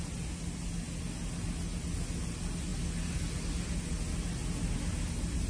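Steady background hiss with a low, even hum underneath; no distinct knocks or clicks.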